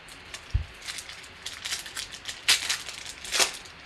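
A dull thump about a second in, then the foil wrapper of a Panini Optic basketball card pack crinkling and tearing as it is opened by hand, with its loudest crackles near the end.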